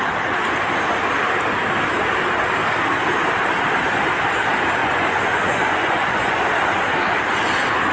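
Onion pakoras deep-frying in hot oil, freshly dropped in: a steady sizzle with fine crackles as the oil bubbles hard around the batter.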